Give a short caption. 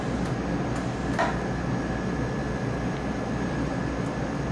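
Steady low hum and hiss of equipment and ventilation in the treatment room.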